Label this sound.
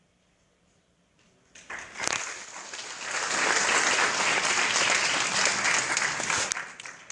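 crowd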